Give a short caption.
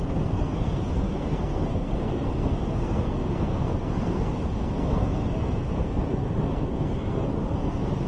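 Loud, steady rush of airflow over the microphone of a camera mounted on a hang glider's wing in flight.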